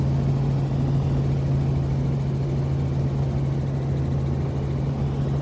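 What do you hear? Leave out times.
Helicopter in flight: a steady drone of rotor and engine.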